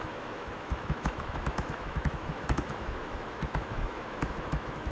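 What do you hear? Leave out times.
Computer keyboard typing: faint, irregular key clicks over a low steady background noise.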